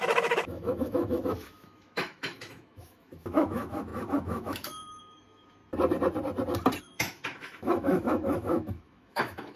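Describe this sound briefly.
Hand saw cutting through ash corner pieces glued onto a wooden box, trimming them flush in several bouts of fast back-and-forth strokes. Before the sawing starts there is fainter rubbing of sandpaper on wood.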